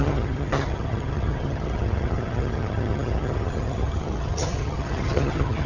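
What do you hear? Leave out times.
Ashok Leyland Dost pickup truck on the move: a steady low engine and road rumble.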